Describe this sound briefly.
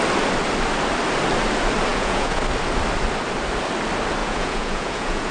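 Shallow mountain stream rushing over rocks: a steady wash of water noise that starts suddenly.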